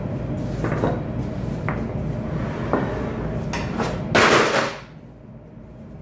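Kitchen utensils handled on a countertop: a few light knocks and taps of a bowl and wooden rolling pin, then a louder brief scrape or rustle about four seconds in. A steady low background hum drops away just after it.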